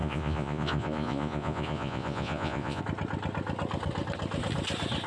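Small engine running steadily with a fast, even beat, and a few sharp clicks over it.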